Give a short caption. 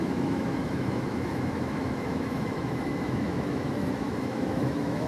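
Honey bee swarm buzzing: a steady hum of many bees flying close to the microphone, with single bees' lower drone passing by now and then.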